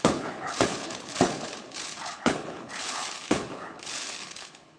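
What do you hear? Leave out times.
Aerial fireworks going off one after another: sharp bangs of shells bursting, with stretches of dense crackling between them.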